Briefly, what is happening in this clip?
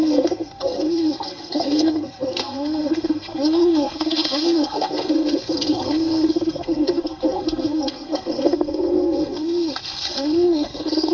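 Pigeons cooing: short coos that rise and fall, repeated over and over.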